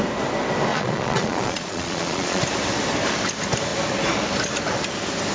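Factory machinery running: a steady mechanical din with scattered clicks and knocks.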